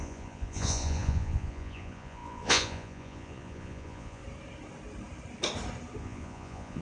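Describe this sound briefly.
Golf clubs striking balls at a driving range.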